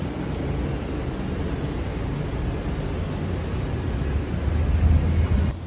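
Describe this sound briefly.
Outdoor city street ambience: traffic noise with low wind rumble on the microphone.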